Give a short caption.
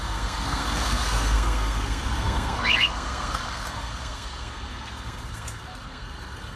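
Canaries chirping.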